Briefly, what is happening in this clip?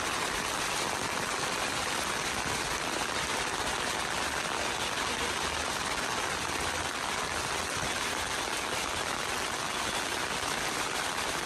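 Steady rain falling on paved paths, grass and foliage, an even hiss of drops.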